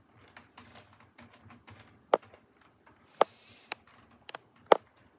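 Several sharp plastic clicks, irregularly spaced about half a second to a second apart, as the moving parts of a Lego Concorde model, such as its landing gear, are worked by hand.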